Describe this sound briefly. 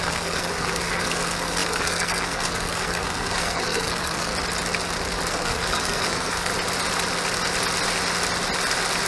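Jeep driving on a wet highway in the rain, heard from inside the cab: a steady engine hum under a continuous hiss of tyres on wet road and rain.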